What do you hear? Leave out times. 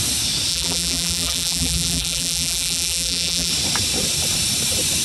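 A steady, high hiss that grows louder, with a few faint knocks along the way.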